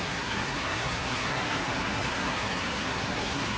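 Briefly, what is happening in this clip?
Steady, even rush of road traffic noise with no single vehicle standing out.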